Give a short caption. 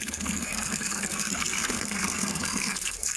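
Water from a marble fountain's spout splashing and trickling steadily onto the stone.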